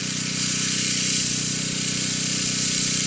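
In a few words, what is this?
pressure washer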